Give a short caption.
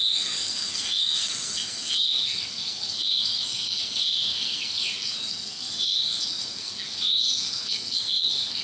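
Bird calls.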